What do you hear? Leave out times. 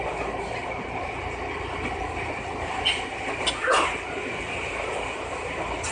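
Electric commuter train of the Wakayama Electric Railway Kishigawa Line running along a single track, heard from the front cab: a steady running noise with scattered clicks from the wheels.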